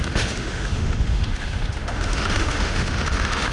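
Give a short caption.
Mountain bike riding fast down a dry dirt downhill trail: steady rush of wind on the action-camera microphone and tyre noise on dirt, with frequent knocks and rattles from the bike over bumps and landings.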